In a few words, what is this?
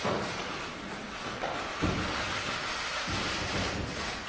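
room ambience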